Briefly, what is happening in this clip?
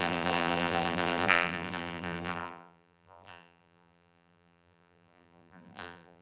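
Electric sewing machine stitching a straight seam through canvas.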